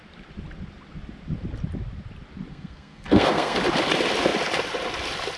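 Wind rumbling on the microphone. About three seconds in, the loud, even rush of a shallow stream's flowing water cuts in suddenly and lasts a couple of seconds.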